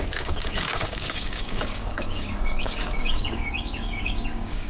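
A bunch of car keys jangling, with a run of clicks and knocks, busiest in the first two seconds and then quieter handling.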